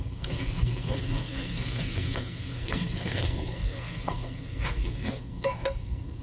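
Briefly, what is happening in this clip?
Cooked eggs and vegetables scraped out of a pan into a plastic bowl.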